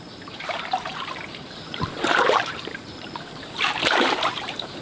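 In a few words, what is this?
water splashing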